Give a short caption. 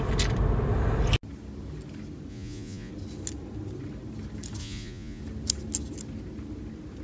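A pepper-spray keychain and keys jangling and clicking as they are handled, over the steady low hum of a car interior.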